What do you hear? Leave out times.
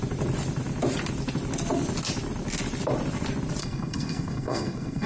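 Wooden spatula stirring chicken pieces in thin coconut milk in a metal wok.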